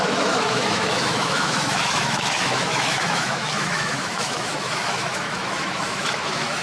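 Steady outdoor background noise with a few short crackling clicks about two to three seconds in, like dry leaves being stirred.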